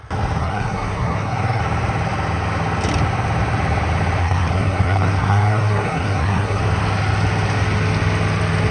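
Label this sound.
forage chopper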